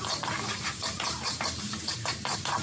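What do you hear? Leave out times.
Wooden spatula scraping and knocking against a metal pan as rice is stir-fried.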